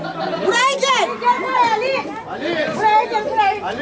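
Several women's voices talking and calling out over one another in lively, overlapping chatter.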